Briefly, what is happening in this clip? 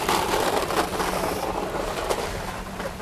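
Wind buffeting the microphone: a rough, crackly rushing noise with a steady low hum beneath it.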